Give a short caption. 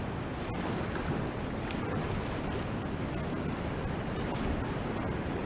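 Whitewater rapids rushing around a kayak, growing steadily louder as the boat runs into the rapid. Occasional sharper splashes and low buffeting thuds on the microphone stand out above the rush.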